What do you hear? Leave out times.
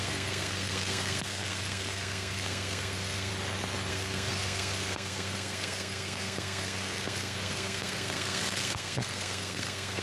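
Steady hiss and low hum of an old film soundtrack with no recorded sound, dotted with sharp clicks and pops.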